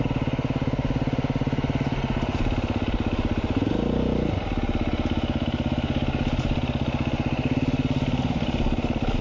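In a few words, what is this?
motorcycle engine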